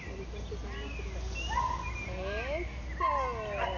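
A dog baying in several short calls, each sliding down in pitch, the loudest about three seconds in.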